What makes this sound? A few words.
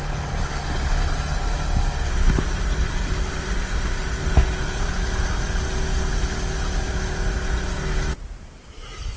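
outboard motor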